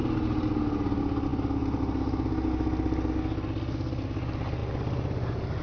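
Yamaha VK 540 snowmobile's two-stroke twin engine running at a steady pitch.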